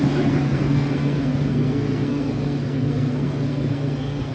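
Steady low hum of building machinery, with a noisy wash over it.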